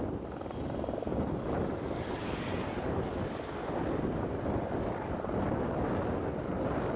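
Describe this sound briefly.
Apache AH-64E attack helicopter flying past.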